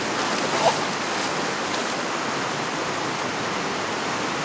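Steady rushing of a fast, shallow river running over rocks and small rapids. About a second in there is one short pitched vocal cry.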